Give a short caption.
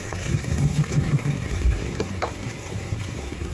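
Chicken pieces sizzling in a frying pan on a wood stove: a steady hiss with scattered pops and crackles of spitting fat, over a low rumble.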